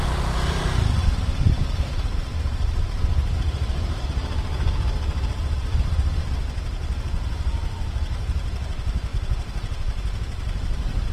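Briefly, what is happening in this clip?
A motorcycle engine pulling up and idling, with a low steady rumble.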